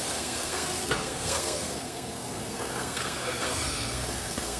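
A jet of water from a car-wash hose nozzle hissing steadily as it sprays a car's side and the wet floor.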